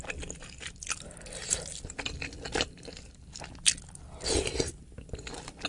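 Close-miked mouth sounds of chewing and biting a mouthful of spicy bakso aci soup with whole chilies: wet crunching and quick clicks, loudest about four and a half seconds in.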